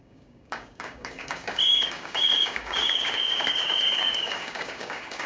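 Audience applause breaking out about half a second in, with a high, steady whistle sounding three times over the clapping, the last one the longest.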